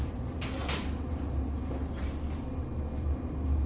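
Steady low room hum, with a sharp tap of chalk on a blackboard about a second in and a fainter tap a second later.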